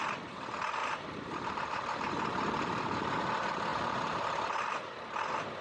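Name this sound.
truck engine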